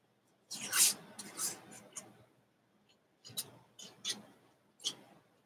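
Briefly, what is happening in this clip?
Paper cutouts being handled and pressed onto a collage: several short bursts of paper rustling and crinkling.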